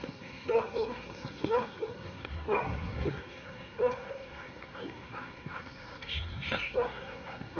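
Bhotiya dogs barking in short, repeated barks about once a second, with a pause of a second or two about halfway through.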